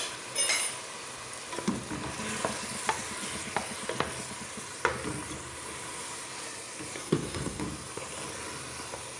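Onion, chicken pieces and tomato paste sizzling in butter and oil in a pot, stirred with a wooden spoon that knocks against the pot at irregular moments. The tomato paste is being fried to cook off its acidity.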